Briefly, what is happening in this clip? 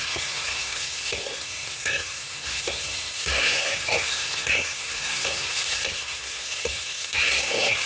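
Sliced eggplant and peppers sizzling in a hot wok over high heat while a spatula scrapes and tosses them.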